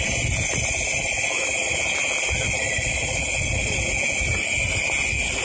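Steady night chorus of calling insects, two constant high-pitched drones, over the low rustle and thud of footsteps pushing through tall grass.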